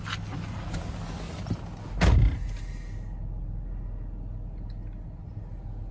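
2010 Dodge Grand Caravan's V6 idling with a steady low hum, heard from inside the cabin. About two seconds in, a van door is slammed shut with a single heavy thunk, and the outside hiss drops away once it is closed.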